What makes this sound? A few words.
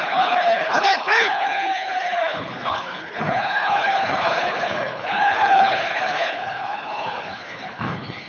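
crowd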